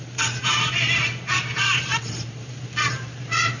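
Tiny speaker of a miniature video-player screen giving short, tinny snatches of sound from its preloaded clips, about seven bursts with little bass, as channels are flipped with push buttons.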